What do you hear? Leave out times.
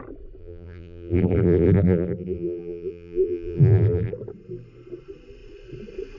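Muffled underwater sound of the sea through a submerged camera.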